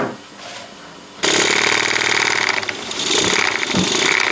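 Luton Bowman BM valveless marine steam engine running fast on live steam, a rapid, even mechanical beat as it belt-drives a small dynamo. It comes in suddenly about one and a half seconds in.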